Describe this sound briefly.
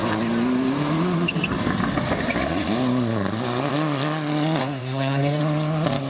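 Rally car engines accelerating hard, one car after another, with the revs climbing and dropping again and again through gear changes.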